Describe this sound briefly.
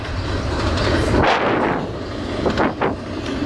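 Double-stack intermodal container train rolling past: a steady low rumble of wagon wheels on the rails.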